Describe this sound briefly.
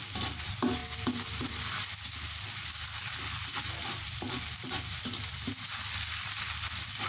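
Chopped garlic, shallots and spring onion sizzling in oil in a wok as they are sautéed until fragrant, stirred with a spatula that scrapes and taps against the pan many times.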